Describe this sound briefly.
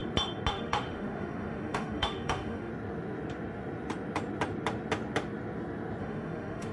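Hammer striking a red-hot 7-inch common nail on an anvil, in quick runs of blows with short pauses between, each blow ringing brightly off the anvil.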